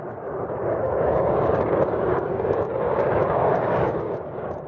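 Jet aircraft flying past overhead, a steady rushing rumble that grows louder about a second in and eases off near the end.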